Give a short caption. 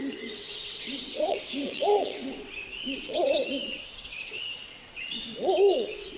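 An owl hooting.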